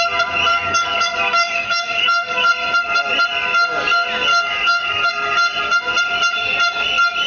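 Horns held in one long, unbroken, steady blare, with a rapid, uneven clatter of knocks beneath it, as at a noisy street protest.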